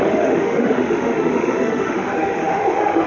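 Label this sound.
machinery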